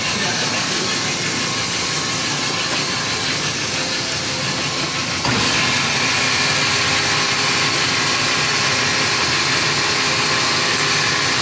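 Taylor soft-serve ice cream machine running with a steady motor hum while soft serve is dispensed into a cone. About halfway through there is a sharp click, and the hum is louder after it.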